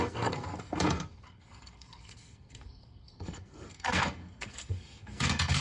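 Hard plastic server fan parts being handled on a wooden workbench, heard as several short bursts of clattering and scraping. The loudest come about three and a half seconds in and just before the end.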